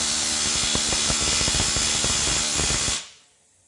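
Pneumatic rivet gun hammering a red-hot steel rivet into a Jeep frame: a rapid, loud hammering with a high hiss. It stops abruptly near the end as the rivet is set.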